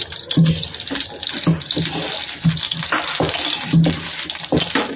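Ghee heating with a cardamom pod in a small pan, crackling faintly with irregular small pops and bubbling.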